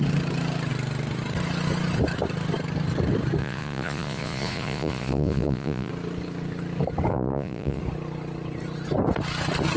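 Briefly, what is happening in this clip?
Motorcycle engine running steadily while riding along a rough road, with a few sharp knocks along the way.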